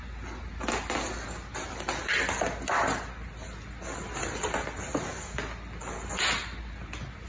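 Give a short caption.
Scattered light taps and knocks of Scottish Fold kittens scampering and pouncing on a hard floor among their toys.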